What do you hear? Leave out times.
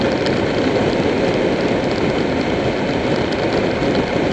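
Buell 1125R motorcycle at riding speed: a steady rush of wind and road noise over the drone of its V-twin engine, holding even throughout.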